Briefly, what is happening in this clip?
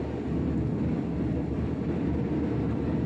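A steady, loud, low rumbling background noise with no clear separate events.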